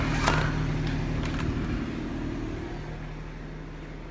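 A steady low mechanical hum that fades away after about two seconds, with a few light knocks in the first second and a half.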